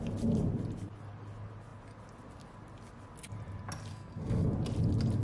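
Thunder rumbling twice: a first deep roll at the start, then a louder one building about three and a half seconds in. Light scattered ticks sound over it.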